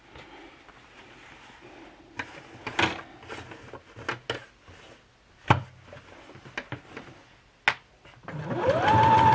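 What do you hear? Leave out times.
Brother XR9550 computerized sewing machine stitching programmed alphabet lettering.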